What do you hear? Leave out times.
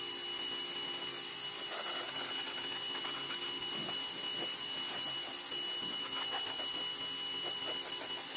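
Greenworks 2000 PSI electric pressure washer running with a steady high whine while its wand sprays a constant hissing jet of water against a pickup truck's body.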